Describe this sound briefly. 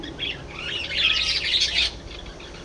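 A flock of budgerigars chirping and chattering: rapid runs of short high chirps that come in busier, louder patches several times over.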